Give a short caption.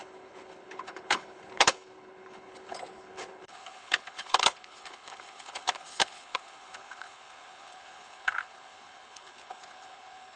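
Scattered sharp clicks, snaps and taps of plastic interior trim as a Dodge Ram's dash bezel and center console pieces are handled and pressed back into place, with a couple of brief rustles.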